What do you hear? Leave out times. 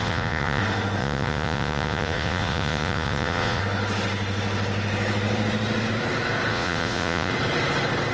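Diesel freight locomotives, a Canadian Pacific SD40-2 leading a Soo Line SD60, passing close by with their engines running in a steady, loud low drone.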